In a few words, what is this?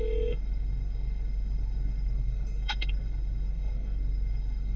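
gate intercom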